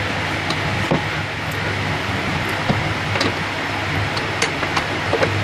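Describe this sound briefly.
Light clicks and ticks of an Allen key turning a threaded insert into a plywood bracket.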